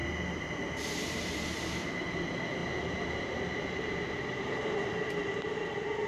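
Three-car Kaohsiung MRT metro train pulling out of an underground station platform, running with a steady high-pitched whine. A burst of hiss comes about half a second in and lasts about a second, and a lower tone grows louder near the end as the train leaves.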